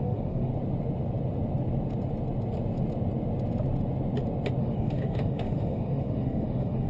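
Steady engine drone and road noise inside a semi-truck cab while cruising on the highway, with a few faint ticks near the middle.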